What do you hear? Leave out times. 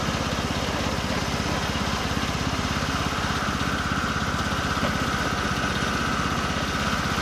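The small engine of a 7¼-inch gauge Class 03-style miniature shunting locomotive running steadily as it hauls along the track, with a couple of brief clicks early in the run.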